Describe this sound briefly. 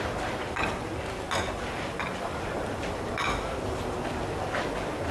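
Wooden bolo palma skittles and balls knocking together on the sand as the fallen pins are gathered and set back up.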